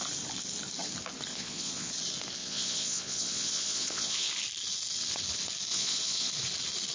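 Two burger patties and onions sizzling in a frying pan over a campfire, a steady hiss dotted with scattered pops. The sizzle grows louder about halfway through.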